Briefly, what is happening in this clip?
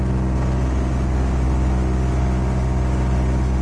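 Small fishing boat's engine running steadily while under way, an even low drone with no change in speed.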